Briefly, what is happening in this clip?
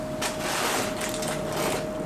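Chopsticks scraping and tapping against a foil-lined frying pan as cooked egg is pushed out into a ceramic bowl, with irregular clatters and foil crinkling. A faint steady hum runs underneath.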